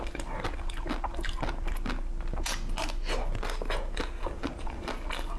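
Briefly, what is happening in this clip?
Close-miked biting and chewing of a chocolate-coated ice cream bar, the hard chocolate shell crunching and crackling in a dense run of small clicks.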